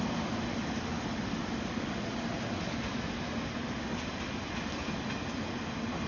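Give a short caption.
JR Kyushu KiHa 125 diesel railcar running, its engine giving a steady low rumble along with rail and wheel noise.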